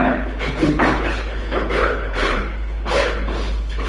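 A person throwing a fast run of boxing punches, with short, sharp hissing exhalations and rustles about two to three times a second.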